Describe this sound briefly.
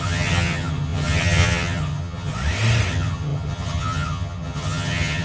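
Honda X4's inline-four engine revved repeatedly through its twin exhausts, about six throttle blips rising and falling.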